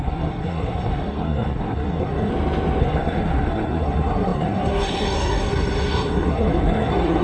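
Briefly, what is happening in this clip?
G-class diesel-electric locomotive hauling a loaded aggregates train, its engine drone growing steadily louder as it approaches and passes.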